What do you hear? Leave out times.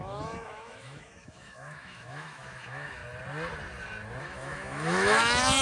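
Two-stroke snowmobile engines at full throttle.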